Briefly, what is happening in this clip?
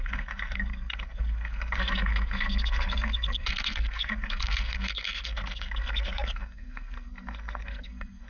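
Small birds pecking and shuffling seed in a tray feeder right beside the microphone.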